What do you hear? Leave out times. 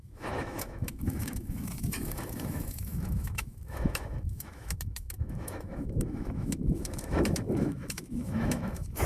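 Mountain bike riding over a bumpy dirt singletrack: a steady metallic rattle and clatter of the bike with irregular sharp knocks from the bumps, over the hiss of tyres rolling through dry leaves.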